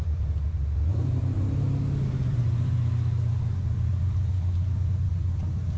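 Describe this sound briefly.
Wind buffeting the microphone: a loud, steady low rumble.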